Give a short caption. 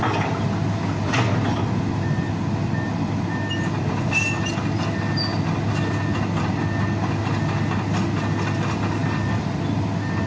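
Komatsu PC200-8 hydraulic excavator's diesel engine running steadily under hydraulic load as the boom, arm and bucket work and the upper structure swings, with a few metallic clanks.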